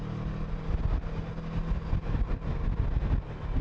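Kawasaki Versys 650's parallel-twin engine running at a steady cruise, with wind rumbling on a helmet-mounted microphone.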